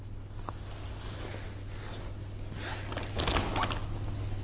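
Soft handling noises as a plastic 1/10 scale RC crawler chassis is shifted in the hands: faint rustles and a few light clicks about three and a half seconds in, over a steady low hum.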